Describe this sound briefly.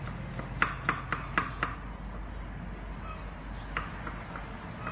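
Cleaver chopping garlic on a wooden chopping board.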